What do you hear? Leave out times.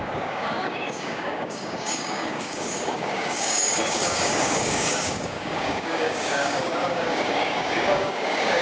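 A Tōkaidō Line electric commuter train runs into the platform with a steady rumble of wheels on rail.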